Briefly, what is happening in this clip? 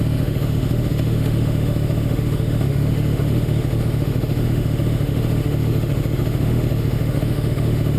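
Kawasaki ZX-10 motorcycle's inline-four engine idling steadily while the bike is stopped.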